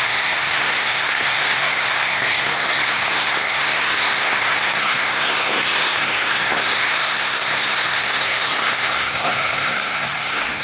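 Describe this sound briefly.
Small puti fish (pool barb) frying in mustard oil in an aluminium kadai, a steady sizzle. A few light taps from the metal spatula as the fish are turned gently.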